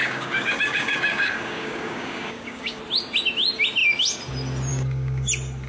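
Superb lyrebird singing: a quick run of repeated notes, then a series of sharp upward-sweeping whistles, with a few short notes near the end.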